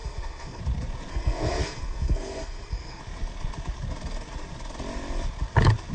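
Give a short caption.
KTM 300 XC-W two-stroke single-cylinder dirt bike engine revving up and down under way, with frequent low thumps and rattles from the bike over the rough trail.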